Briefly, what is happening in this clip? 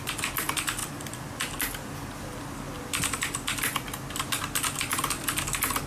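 Keystrokes on a computer keyboard, typed in quick bursts with short pauses between them.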